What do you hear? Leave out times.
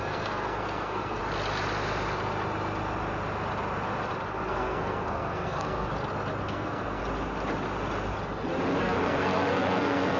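Small fishing boat's engine running steadily under way, with water rushing past the hull.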